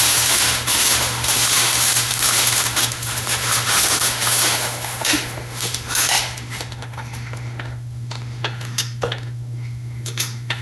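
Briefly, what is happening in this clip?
Plastic wrapping crinkling and rustling as a model train tender is unwrapped by hand.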